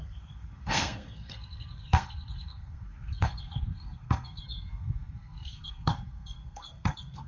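Basketball shot reaching the hoop with a short noisy burst about a second in, then the ball bouncing on the hard court: one loud bounce about two seconds in and several scattered bounces after it. Birds chirp, and there is a wind rumble on the microphone.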